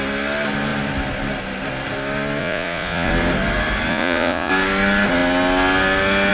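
Onboard sound of a 2021 Red Bull-Honda Formula 1 car's 1.6-litre turbocharged V6. The engine note falls for the first second or so, then rises again from about three seconds in and shifts in steps through gear changes a few seconds apart.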